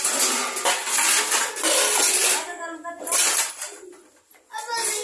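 A child talking, with clinks and scrapes of steel dishes as hands work flour dough in a steel bowl. There is a brief lull in the middle.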